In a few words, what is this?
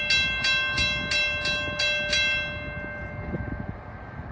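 crossing bell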